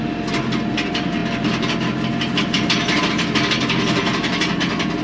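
Kioti NS6010 tractor's diesel engine running steadily while pulling a chopper implement used as a crimper, with a dense clattering rattle from the implement starting about half a second in.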